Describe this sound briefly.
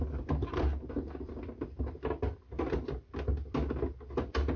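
Hard plastic frame and housing parts of a Krups Barista EA9010 coffee machine being handled and fitted into place: a long run of irregular light clacks, taps and knocks.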